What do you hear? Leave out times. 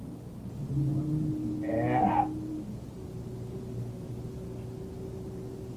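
Handheld sonic vibration massage unit humming with a single steady tone over a low hum.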